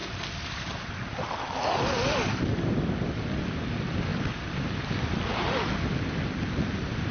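Brushless-converted NQD High Wind RC boat (3000kv inrunner motor, two-blade prop) running on open water, its motor whine and spray swelling twice as it passes close, over steady wind on the microphone.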